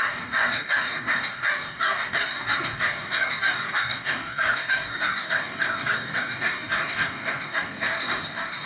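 OO gauge model steam-hauled freight train running slowly by, making a steady, even beat of short hissy pulses about three times a second that grows a little quieter near the end.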